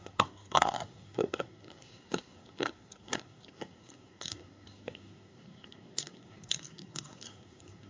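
A person biting and chewing an Indica slate pencil: about a dozen sharp, dry crunches at irregular spacing, the loudest about half a second in, thinning out near the end.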